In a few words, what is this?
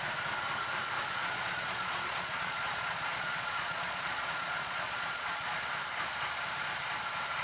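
motorcycle engine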